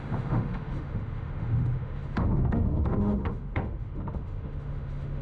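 Metal clicks and knocks from the semi-trailer's rear swing-door latches and lock bars being worked by hand, with one loud bang about two and a half seconds in, over a steady low hum.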